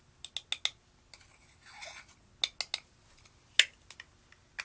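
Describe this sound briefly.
A small metal spatula scraping and chipping pressed eyeshadow out of plastic compacts, with scattered sharp clicks and taps of metal on the compacts, some in quick clusters.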